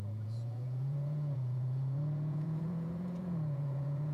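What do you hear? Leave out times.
Corvette Z06's V8 heard from inside the car, pulling away gently and short-shifting up through the gears at low revs.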